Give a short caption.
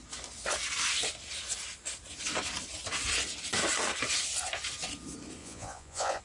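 Paper pages and inserts of a handmade hardcover junk journal rustling and swishing softly as they are turned and handled, in short irregular crinkles.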